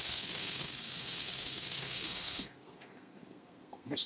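Kitchen faucet running loudly into a stainless steel sink, then shut off abruptly a little over halfway through.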